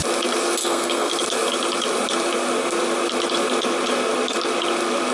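Shredded salted fish, chillies and butter sizzling in a frying pan, with scattered small pops and ticks as the mix is stirred with a wooden spatula.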